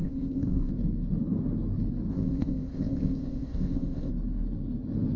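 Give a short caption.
Steady low rumble of mountain-bike tyres rolling over a rough dirt-and-gravel lane, picked up through a handlebar-mounted camera, with scattered small clicks and rattles.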